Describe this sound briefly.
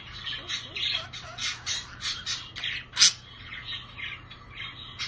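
A group of budgerigars chattering, a rapid, unbroken stream of short chirps and warbles.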